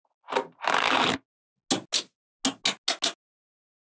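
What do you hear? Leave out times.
Small magnetic balls clicking and snapping together.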